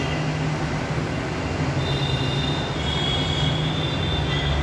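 A train running past: a steady low rumble, with thin high wheel-squeal tones coming in about one and a half seconds in.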